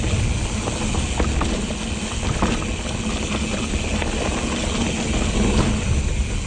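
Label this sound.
bicycle hub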